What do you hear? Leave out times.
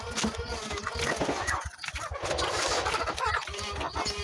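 Knocks and rattles of a wooden bird cage and its dishes being handled, with wavering animal calls mixed in.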